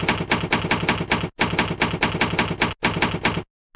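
Typewriter typing in quick, even keystrokes, about five a second, in three runs with short pauses between; it stops shortly before the end.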